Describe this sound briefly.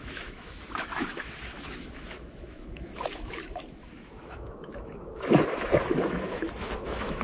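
Irregular splashing and sloshing of water with scattered rustles and knocks.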